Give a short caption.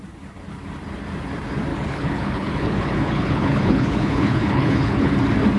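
Seaboard System diesel-electric locomotive 5808 rolling past at close range.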